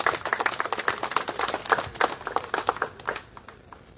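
A small crowd applauding with many hand claps, thinning out and dying away about three and a half seconds in.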